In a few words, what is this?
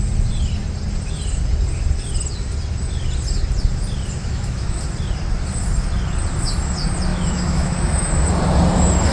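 chainsaw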